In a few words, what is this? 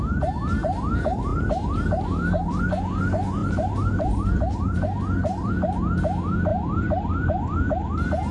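ambulance siren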